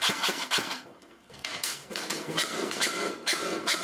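A few sharp knocks, then an airsoft electric rifle firing several short bursts: rapid clicking over a steady whine that starts and stops with each burst.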